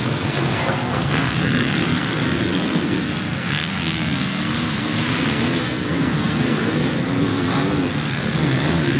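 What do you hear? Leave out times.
Several motocross bikes racing, their engines revving hard, the pitch of each rising and falling as riders accelerate, shift and back off. The overlapping engine notes never let up.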